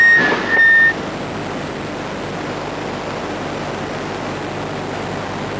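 Steady hiss of radio static from an amateur television receiver's sound channel, with no audio being sent on it. It follows a brief loud burst of voice mixed with a steady whistle-like tone that cuts off about half a second in.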